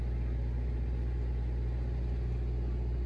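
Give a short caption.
Steady low hum of an idling vehicle engine.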